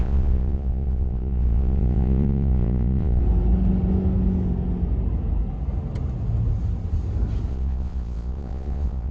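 Ford F-250 Super Duty's 6.7-litre Power Stroke turbo-diesel V8 pulling hard under acceleration: a deep, steady rumble, with a higher held engine note from about two to five seconds in.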